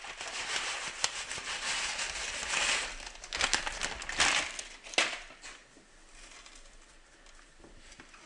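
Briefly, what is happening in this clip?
Coarse salt poured from a plastic bag into a glass dish over meat.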